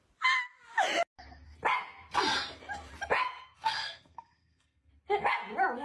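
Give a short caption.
A dog barking in a string of short yelps.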